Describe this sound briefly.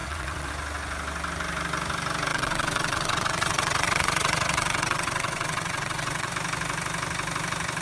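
Nissan YD22DDT 2.2-litre four-cylinder turbodiesel idling steadily at an even pitch.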